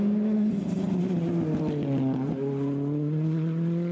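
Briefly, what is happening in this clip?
Rally car engine running hard at high revs.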